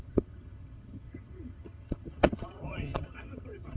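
A cricket ball being struck: a light sharp knock about half a second in, then a loud hard knock about two and a half seconds in. A few short shouted calls from players follow.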